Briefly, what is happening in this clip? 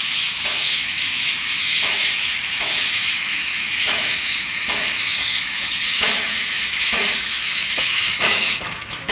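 Andrew Barclay-built steam tank locomotive letting off steam in a loud, steady hiss.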